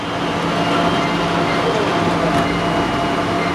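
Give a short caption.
Automated ultrasonic cleaning line running: a steady machine hum with several held tones over the rush of water circulating through the stainless-steel tank.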